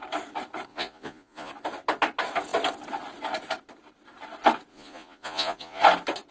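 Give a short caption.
Irregular metallic clicks, taps and scraping as hands work on a truck's rear drum brake, with a few short pauses.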